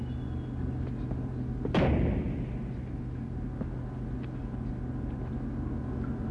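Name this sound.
door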